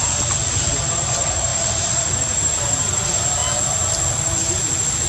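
Outdoor background noise: a steady low rumble with a constant thin, high-pitched whine over it.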